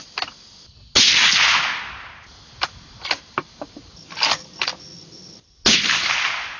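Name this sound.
rifle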